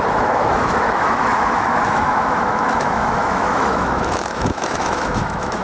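Road traffic passing close by: car tyre and engine noise that swells and stays strong for about four seconds, then fades.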